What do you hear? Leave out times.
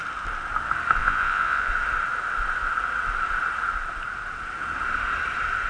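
Wind on the microphone: a steady hiss with uneven low rumbling underneath.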